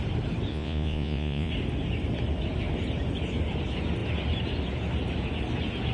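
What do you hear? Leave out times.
Outdoor ambience: a steady, dense high-pitched chirring with a low rumble underneath.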